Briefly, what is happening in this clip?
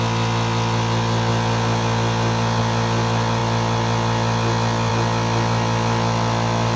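VEVOR oil-free air compressor running steadily, its motor-driven pump refilling the tank and building the pressure back up after the tank was drawn down to about 50 psi.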